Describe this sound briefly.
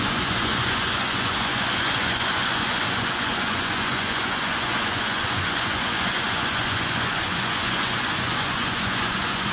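Thunderstorm rain falling steadily.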